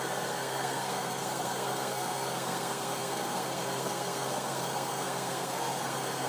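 Steady background hum with an even hiss, unchanging throughout.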